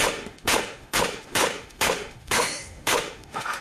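Handgun firing a fast string of about seven shots roughly half a second apart. Near the end come fainter strikes with a metallic ringing, as steel targets are hit.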